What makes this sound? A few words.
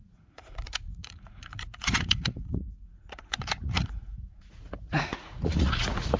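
shotgun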